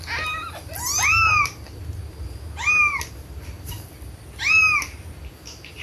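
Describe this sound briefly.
A litter of two-week-old kittens mewing over and over.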